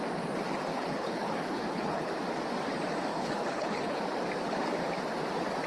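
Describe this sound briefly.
Rushing water of a shallow creek rapid.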